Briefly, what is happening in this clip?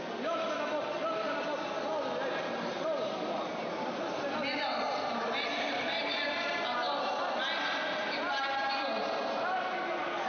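Several people's voices talking and calling out over one another without a break, heard in a large sports hall.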